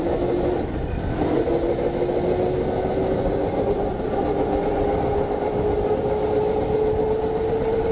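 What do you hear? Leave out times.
Electric go-kart's motor whining.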